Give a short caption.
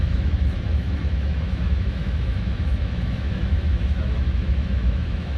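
Train running on the rails, a loud steady low rumble.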